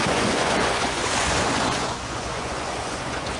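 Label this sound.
sea waves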